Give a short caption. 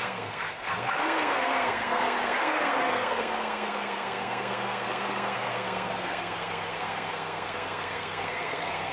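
1964 Rambler American's V8 engine, fitted with an Edelbrock four-barrel carburetor, idling and blipped by hand at the throttle linkage.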